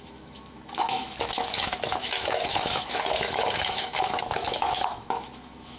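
Chicken wings being tossed in a stainless steel bowl: the shaken bowl rattles and rings as the wings tumble and knock against its sides. It starts about half a second in and stops about five seconds in.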